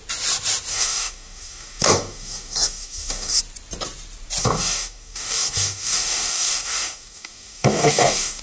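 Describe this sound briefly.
Paint brush bristles sweeping dust and grit across a wooden stair tread in short repeated strokes, each a soft hiss. A few sharper knocks break in.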